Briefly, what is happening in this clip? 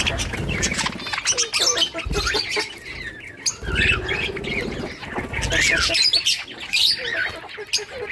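A flock of budgerigars chattering: many short, overlapping chirps and squawks in an irregular, continuous stream.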